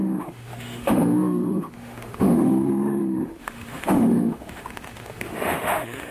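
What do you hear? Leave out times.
Bucking bull bellowing in low, rumbling moans.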